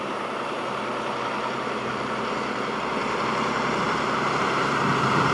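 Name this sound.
truck engine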